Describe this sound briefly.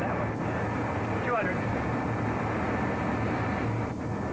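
Steady airliner flight-deck noise of engines and airflow on the approach, with a steady low hum underneath.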